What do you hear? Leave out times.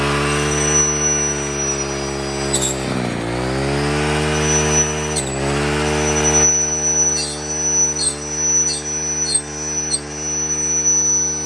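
Gas brush cutter running at high throttle while cutting tall weeds. Its engine note sags and recovers several times under load, with sharp ticks of stems striking the cutting head.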